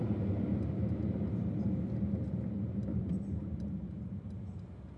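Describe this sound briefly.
A car driving in city traffic, heard from inside the cabin.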